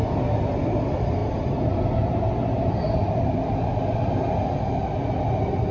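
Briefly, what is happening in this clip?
Canada Line SkyTrain running through a tunnel, heard from inside the car: a steady rumble of wheels on rail with a motor hum.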